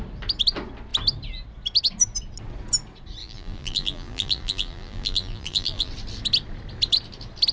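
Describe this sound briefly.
European goldfinch singing: a fast, continuous run of short, high twittering notes, broken by a few brief pauses.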